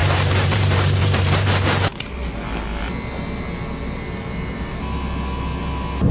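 A swab-like tool scraping rapidly across the scalp along a hair part, about five or six strokes a second over a steady low hum. About two seconds in it cuts off suddenly to a quieter steady hum.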